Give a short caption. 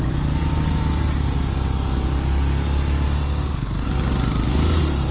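Motorcycle engine running steadily.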